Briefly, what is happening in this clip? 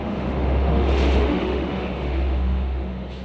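A motor vehicle going past.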